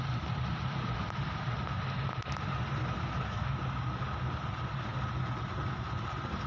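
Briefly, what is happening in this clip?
Steady drone inside a moving car's cabin on a rain-flooded road: low engine hum under an even hiss of tyres and rain, with a thin steady whine over it.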